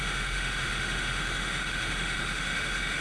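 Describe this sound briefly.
Aircraft piston engine running steadily at low power on the ground, with an even, unchanging pitch.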